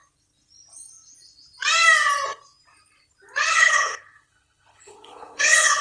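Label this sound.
cat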